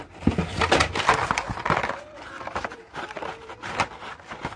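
Blister-carded Hot Wheels cars being pulled out of a cardboard case: card backs and plastic blisters rustling and clacking against each other and the cardboard dividers. The handling is busiest in the first couple of seconds, then thins to scattered clicks.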